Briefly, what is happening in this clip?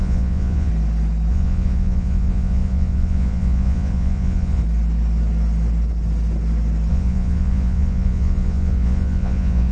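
Ursus 1014 tractor's turbocharged diesel engine running steadily, heard close up from the driver's seat, its note shifting slightly a few times.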